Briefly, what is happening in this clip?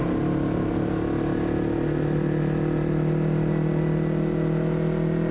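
Yamaha YZF-R3's parallel-twin engine running through an Akrapovic full-system exhaust while riding, holding steady revs.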